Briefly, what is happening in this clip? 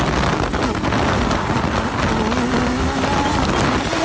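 Motor vehicle engine running hard under a heavy rushing noise.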